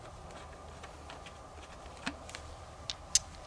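A few short, sharp metallic clicks and ticks as a wrench and spark plug leads are handled on an outboard motor's powerhead, the loudest two near the end, over a faint low background rumble.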